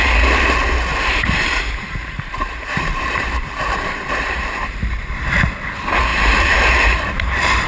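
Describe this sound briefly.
Skis hissing and scraping over packed snow in a series of turns, the noise swelling with each turn, with wind buffeting the camera microphone underneath.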